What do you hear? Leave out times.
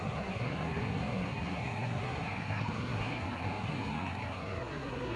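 Propane weed burner torch burning steadily: a loud, continuous rushing of the flame, its tone slowly sweeping up and down.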